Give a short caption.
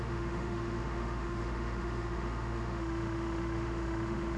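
Two John Deere tractors running steadily under PTO load, one driving the silo blower and one the self-unloading forage wagon as haylage is fed into the blower. There is a low, steady machine rumble with a steady whine held over it.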